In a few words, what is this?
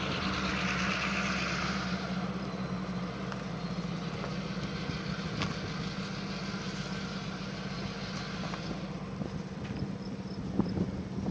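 engine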